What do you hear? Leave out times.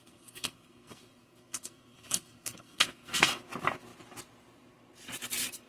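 Sheets of wet/dry aluminium oxide sandpaper rustling and scraping as gloved hands shuffle them and slide them against each other: a run of short crinkles.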